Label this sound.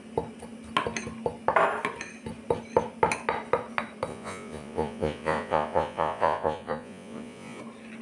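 mortar and pestle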